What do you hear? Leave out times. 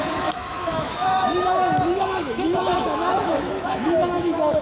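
Untranscribed voices calling out in a large arena hall, steady through the whole stretch.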